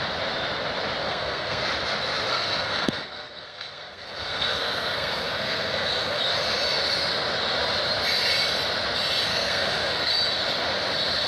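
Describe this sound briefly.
CN freight train rolling across a rail overpass.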